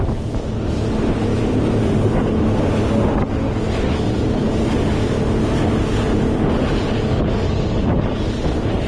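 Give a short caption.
Highfield Sport 390 RIB running flat out at about 23 knots: wind buffeting the microphone over the steady drone of its outboard motor and water rushing and spraying off the hull.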